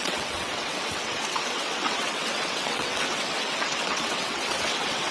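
Steady rain falling on forest leaves and undergrowth, with scattered single drops ticking through it.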